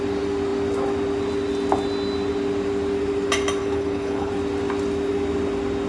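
A few light clinks of utensils against a bhujia (sev) maker as rice paste is loaded into it, over a steady low hum.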